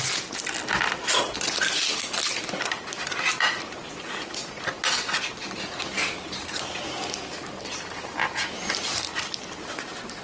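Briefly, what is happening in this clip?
Masking tape and paper masks being peeled off a painted plastic model aircraft and balled up by hand: intermittent crinkling and tearing rustles with small sharp clicks.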